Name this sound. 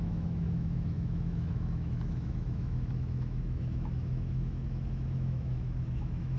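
car engine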